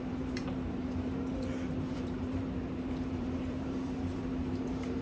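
A steady low hum with one constant tone, and a few faint clicks.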